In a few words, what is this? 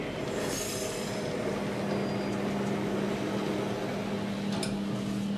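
elevator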